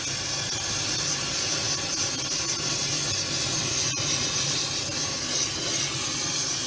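Gas welding torch flame hissing steadily as it heats brass to melting.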